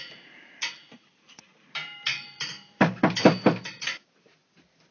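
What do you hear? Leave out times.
Metal bunk-bed rails clanging and ringing as they are struck: two separate clanks.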